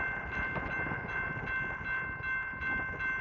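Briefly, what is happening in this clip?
Grade-crossing warning bell ringing steadily, starting suddenly at the outset, over the low rumble of a coal train drawing near.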